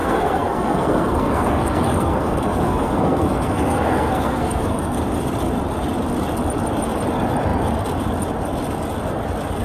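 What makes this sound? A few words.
vehicle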